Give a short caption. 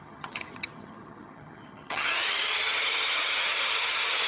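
A few clicks as the saw's hold-down clamp is set on the workpiece.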